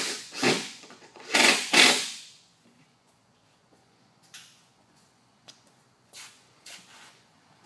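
A metal ice chest scraping and shifting against a wooden box: four loud, short scrapes close together, then a few fainter knocks and scuffs.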